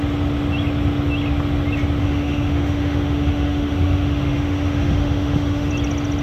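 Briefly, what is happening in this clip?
Outdoor ambience while a Federal Signal 2001-SRN siren turns without sounding on a silent test: no siren wail.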